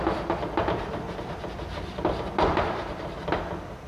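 Chalk on a blackboard as words are written: a handful of short, sharp taps at uneven intervals, with faint scraping between them.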